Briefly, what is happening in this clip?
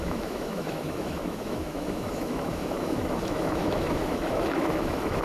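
Electric mountain bike running fast downhill over loose gravel and stones: steady tyre noise with wind buffeting the microphone, broken by scattered knocks from stones and the bike jolting over bumps.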